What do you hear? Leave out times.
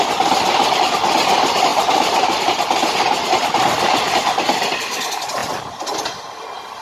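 Passenger coaches of an express train rushing past close by at speed: a loud, steady rumble of wheels on rails, with the clatter of wheels over rail joints.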